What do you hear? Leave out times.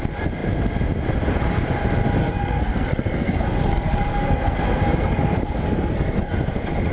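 Motorcycle engine running steadily while riding along a road, its note holding one even tone, with a heavy low rumble of wind on the microphone.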